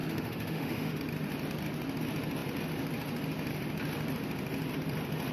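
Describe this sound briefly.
Multi-crop legume thresher running steadily under power, a continuous machine drone, while dry legume stalks are fed by hand into its hopper.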